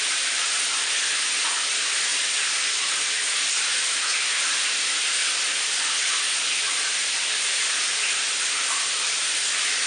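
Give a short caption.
Shower running: a steady hiss of falling water spray.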